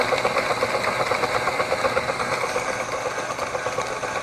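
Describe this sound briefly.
Working live-steam model marine engine plant running under steam: the small model steam engine turning over at a steady pace, a fast, even clatter with hiss.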